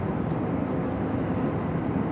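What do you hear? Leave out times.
Steady cabin noise of an airliner in flight: an even, unbroken rush of engine and airflow noise, with a faint steady hum running under it.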